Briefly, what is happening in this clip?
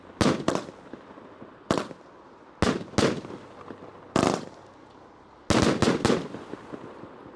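Memory Fireworks 'Dakota King Salmon' 200-gram consumer cake firing.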